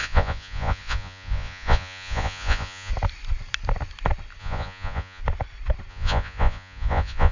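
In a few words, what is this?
footsteps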